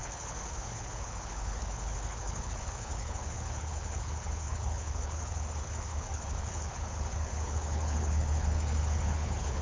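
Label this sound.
insects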